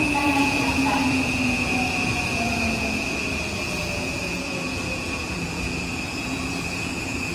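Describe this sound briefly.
Odakyu Romancecar EXEα (30000 series) electric train moving slowly along the platform, its motor whine falling in pitch as it slows to a stop.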